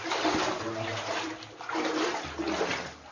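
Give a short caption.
People wading through shallow water in a flooded mine tunnel.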